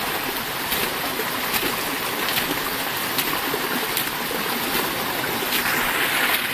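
Small waterfall and forest stream running: a steady rush of water over rock, with faint light ticks about once a second.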